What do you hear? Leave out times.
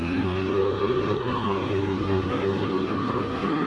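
Caterpillar D6R XL crawler bulldozer's diesel engine running as the machine clears brush and felled trees.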